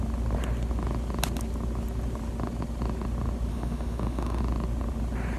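Tuxedo cat purring steadily, with a single sharp click about a second in.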